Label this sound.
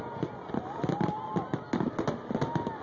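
fireworks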